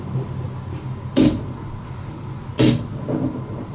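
Poker chips clicking as they are set onto the pot stack, twice, about a second and a half apart.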